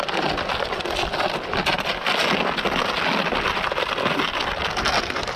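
Loaded plastic fishing sled being dragged over snow-covered lake ice, along with crunching footsteps in the snow: a steady, crackling scrape and crunch.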